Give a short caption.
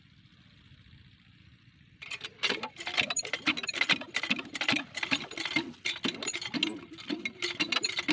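Small Chinese diesel engine driving a well water pump, running with a fast rhythmic chugging.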